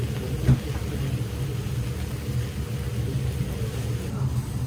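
Steady low mechanical hum from the kitchen equipment around a teppan griddle, with one sharp knock a little under half a second in.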